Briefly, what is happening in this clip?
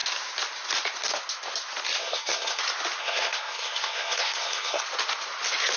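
A large cardboard gun box being handled and opened by hand: scattered taps, knocks and rubs on the cardboard.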